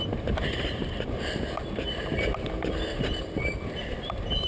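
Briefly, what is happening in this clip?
Footsteps on a wooden suspension-bridge deck: scattered irregular knocks and creaks over a steady hiss of wind.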